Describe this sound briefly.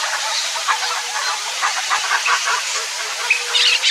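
Birds calling outdoors: many short calls through the whole stretch.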